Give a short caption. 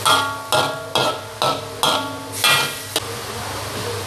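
Water poured into a hot wok of fried taro and spice paste sizzles loudly.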